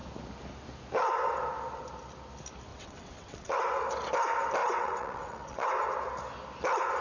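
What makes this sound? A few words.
dog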